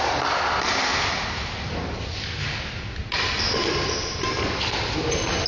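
Badminton rally: sharp racket strikes on the shuttlecock and short high squeaks of shoes on the court floor, echoing in a large hall.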